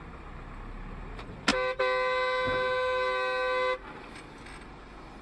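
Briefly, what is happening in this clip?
Road noise from a moving vehicle.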